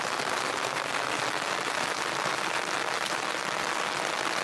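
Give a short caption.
Steady rain falling on wet paving, a dense even crackle of drops.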